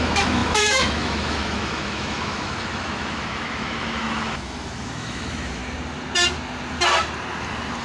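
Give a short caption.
Heavy trucks driving past on a highway, the engine and tyre noise swelling and fading as each one passes.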